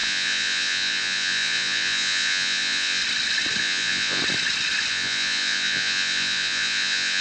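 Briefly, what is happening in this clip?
Heavy gin pole trucks running their winches to pull a drilling-rig draworks up a ramp: a steady high-pitched whine over a loud hiss, with a few faint knocks.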